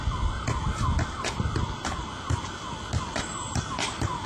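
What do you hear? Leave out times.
Soccer ball being juggled.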